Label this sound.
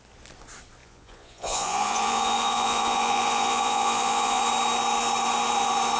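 rotary tool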